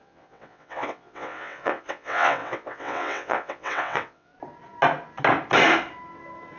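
Hand glass cutter scoring a sheet of glass along a wooden straightedge: a run of short scratchy rasps, then a few sharp cracks a little past the middle, the last one the loudest, as the glass is snapped along the score line.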